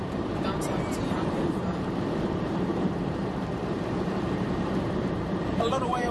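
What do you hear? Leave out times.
Steady road and engine rumble heard inside the cabin of a moving car.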